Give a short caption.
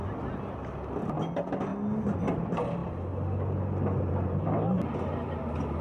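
Old banger race car engines running in the pits, with people talking around them.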